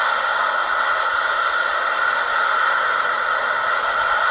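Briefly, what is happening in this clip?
Jet engine noise from a twin-engine widebody airliner on the runway.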